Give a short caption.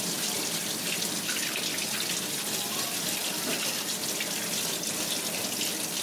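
Tap water running hard into a stainless-steel sink, splashing over a hand rinsing a sea cucumber under the stream.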